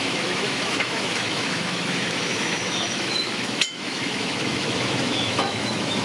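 Whole fish deep-frying in hot oil in a wide pan: a steady sizzle, with occasional clinks of a metal spatula against the pan and a sharper click about three and a half seconds in.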